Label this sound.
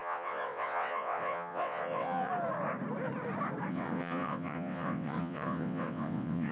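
sled dogs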